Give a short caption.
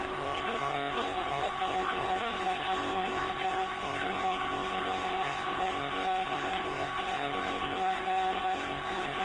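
Steady electrical hum and hiss from a nest-box camera, with faint irregular ticks and scratches as a female bird shifts in the nest cup over her chicks.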